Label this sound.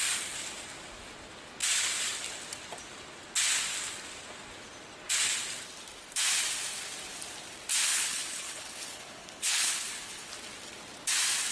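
threshing stick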